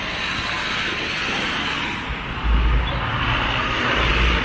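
Road traffic passing on a city street, a steady hiss of cars, with a heavy low rumble coming in about two and a half seconds in.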